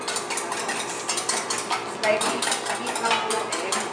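Wire whisk beating eggs in a small stainless steel bowl: rapid, uneven clinking of the wires against the metal.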